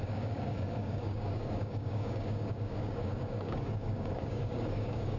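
Steady rush of airflow around an ASW-19B glider in fast flight, heard from inside the cockpit, with a constant low rumble beneath the hiss.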